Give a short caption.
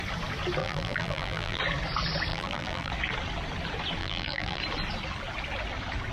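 Shallow creek water trickling faintly and steadily.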